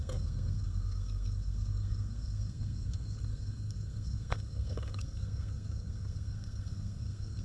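Crickets chirping in a steady, pulsing high trill over a low steady hum, with a few light clicks as a steel ladle knocks against a clay pot while curry is served.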